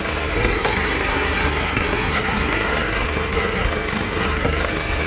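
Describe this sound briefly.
A vehicle engine idling steadily, with a few light knocks and clicks over it.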